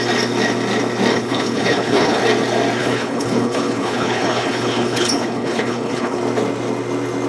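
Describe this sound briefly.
Drill press running as a twist bit cuts dry through a metal plate in a vise, throwing curly chips; a steady machine hum with a scraping, hissing cutting noise.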